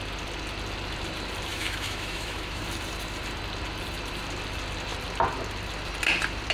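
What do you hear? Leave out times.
Bean and tomato sauce simmering quietly in a stainless steel frying pan, with a few sharp clicks of kitchen utensils.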